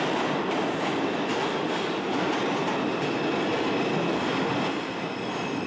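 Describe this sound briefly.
Bombardier R142 subway train on the local track.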